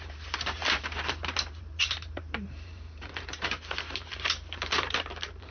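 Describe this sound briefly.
White mailer package being handled and unwrapped.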